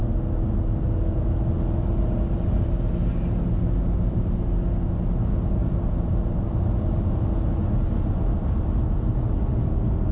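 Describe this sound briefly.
Car driving at highway speed, heard from inside the cabin: steady tyre and engine rumble with a faint hum.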